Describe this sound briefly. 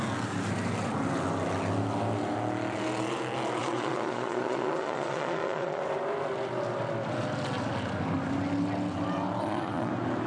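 A pack of modified race cars' engines running at racing speed, several at once, their pitch rising and falling in long sweeps as the cars accelerate and lift around the oval and pass by.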